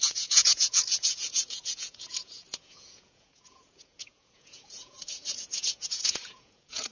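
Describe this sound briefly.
A knife blade scraping the scales off a whole fish, a large catla for most of it, in fast, even, back-and-forth strokes. The scraping comes in several runs with short pauses between.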